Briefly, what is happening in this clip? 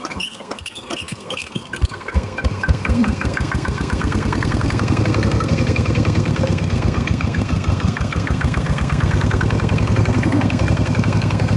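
Single-cylinder diesel engine of a two-wheel walking tractor starting up.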